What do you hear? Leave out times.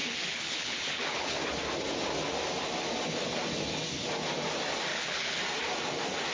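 Dog grooming force dryer blowing air through its hose onto a dog's wet coat.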